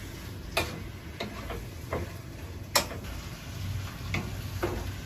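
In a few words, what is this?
spatula in pan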